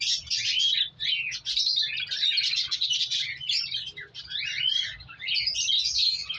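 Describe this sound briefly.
Budgerigars chattering with dense, rapid chirps.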